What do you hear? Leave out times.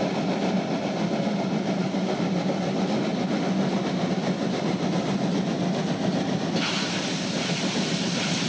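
Heavy German 2-10-0 steam freight locomotive working hard, its loud exhaust beats growing louder as it approaches.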